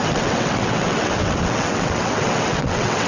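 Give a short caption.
Caribbean Sea surf breaking and washing over rocks in a steady rushing roar, with wind buffeting the microphone.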